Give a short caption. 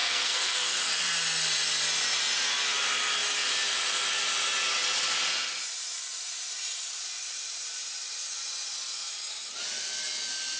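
Angle grinder with an abrasive cutoff disc cutting steel plate.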